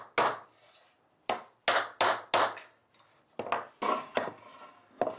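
Wooden mallet knocking a freshly glued stool rail fully home into its joints: about ten sharp wooden knocks, in quick runs of three and four with short pauses between.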